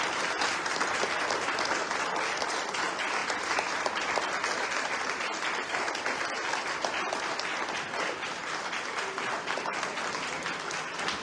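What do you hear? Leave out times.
Audience applauding.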